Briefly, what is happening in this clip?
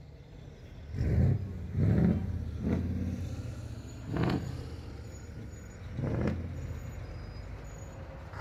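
Convoy of heavy truck tractor units rolling slowly past, their diesel engines running steadily, with frequent short, sharp noises from the passing trucks.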